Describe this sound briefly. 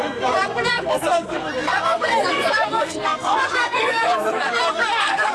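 A woman speaking loudly and emphatically, with other voices talking over one another around her.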